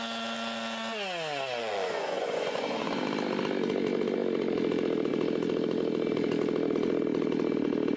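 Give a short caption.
Modified Husqvarna 390XP 88 cc two-stroke chainsaw (pop-up piston, tightened squish band, advanced timing, unlimited coil, modded muffler, no porting) finishing a cut through a large log, its pitch wavering under load.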